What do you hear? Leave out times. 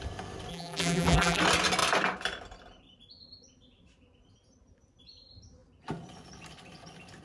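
Whirlpool washing machine's drum motor running with a steady whine in stop-start stretches, as in a wash tumble, with loud heavy knocks from the stones and bricks in the drum.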